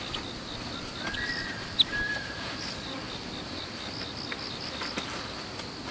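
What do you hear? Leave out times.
Insects chirping in a high, steady pulsing rhythm.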